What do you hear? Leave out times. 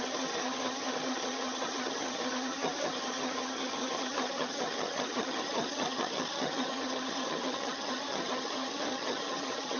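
Portable rechargeable bottle blender's battery motor running steadily, blending milk and chopped fruit.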